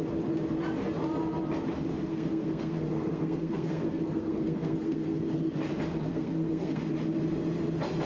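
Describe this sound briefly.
Isumi Railway diesel railcar running under power: a steady engine drone with occasional clicks of the wheels over rail joints.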